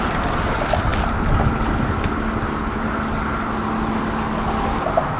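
Wind buffeting the microphone over the steady wash of inlet water against the jetty rocks.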